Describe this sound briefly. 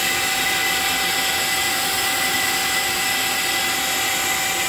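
Doosan Daewoo Puma 2000SY CNC lathe running: a steady machine whine made of several held tones.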